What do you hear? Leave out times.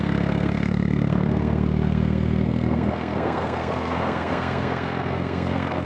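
Yamaha motorcycle engine running steadily at highway speed, with wind noise over the microphone.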